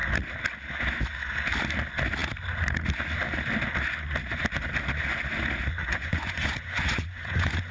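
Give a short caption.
Skis scraping and hissing over packed snow at speed, mixed with wind rushing over the camera microphone, with scattered knocks from bumps.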